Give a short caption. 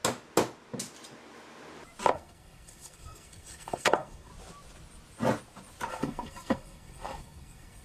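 Hammer striking wood in bursts of blows.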